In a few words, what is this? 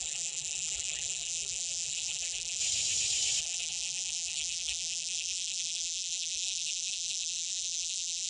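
insects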